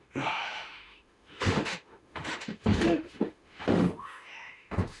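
Cardboard box being handled on a desk: a scraping, rustling slide, then several knocks and thumps as it is moved and set down.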